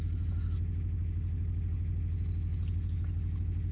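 Steady low throbbing drone of an engine running, with a fast, even pulse and no change in speed.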